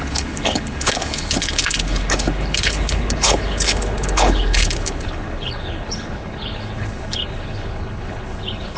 Chef Lieu, Aillon-le-Jeune, France - Robinet
Jour de canicule à Aillon-le-jeune le goudron de la route est fondu. Bruits de robinet du bassin public.